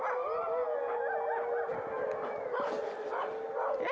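Several Alaskan malamutes howling together in a long, held chorus of overlapping notes, with short yips and whines breaking in on top.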